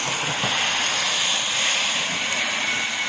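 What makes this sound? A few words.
rain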